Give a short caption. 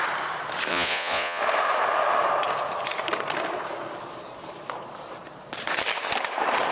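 Ice hockey shooting drill: sticks slapping pucks and pucks smacking off a goalie's pads, sharp cracks at irregular intervals, over the steady scrape of skates on the ice.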